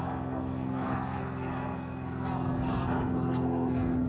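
Propeller aircraft engine running at a steady pitch, with a rougher low rumble growing louder about halfway through.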